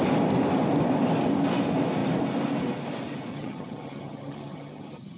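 Electric metro train running through a tunnel, a rumble with a low hum that fades away over about five seconds.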